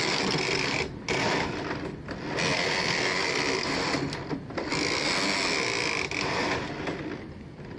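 Brother knitting machine's lace carriage being pushed across the needle bed, the carriage and needles running in several pushes with short breaks between, fading near the end.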